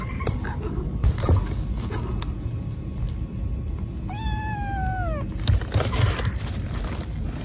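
A baby black kitten meows once, a single call of about a second that sinks slightly in pitch as it goes. Around it come a few sharp knocks and some rustling, the loudest knock about one and a half seconds in.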